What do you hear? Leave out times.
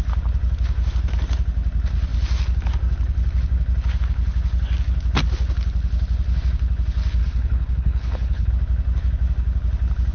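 ODES 650 ATV engine idling steadily, with scattered clatter and cracks of wood and branches being shifted by hand.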